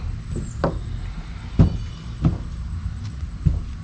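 Light knocks and clicks of hand tools and small parts being handled on a workbench, about four scattered taps with the sharpest about two seconds in, over a low steady hum.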